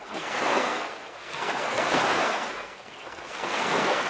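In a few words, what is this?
waves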